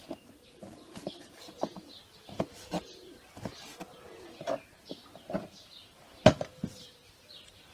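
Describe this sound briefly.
Sharp clicks and knocks of a knife, plates and a glass bowl handled on a table while an onion is cut into chunks. Birds chirp repeatedly in the background.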